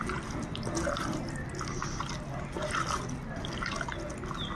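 A hand mixing raw boneless chicken pieces with spice powders and ginger-garlic paste in a glass bowl: soft, wet squelching with scattered small clicks.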